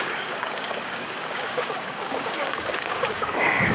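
Shallow river running steadily over rocks, with a louder sloshing surge near the end as a person in waders strides through the water.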